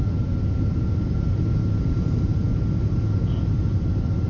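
Cabin noise inside a Boeing 777-200ER climbing after takeoff: a loud, steady low drone of the engines and airflow, with a faint steady high tone running through it.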